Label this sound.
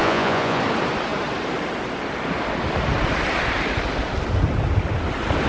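ocean waves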